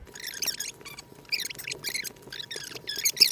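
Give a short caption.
Soft keto tortilla dough, just wetted with egg whites, squelching in irregular bursts as it is squeezed and kneaded by hand in a stainless steel bowl.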